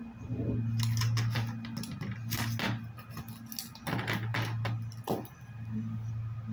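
A run of sharp clicks and taps from pencils and a ruler handled on a wooden desk. They start about half a second in and stop about five seconds in, over a low hum that comes and goes.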